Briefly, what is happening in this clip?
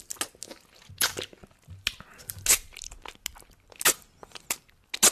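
Close-miked wet mouth sounds from sucking and licking an apple lollipop.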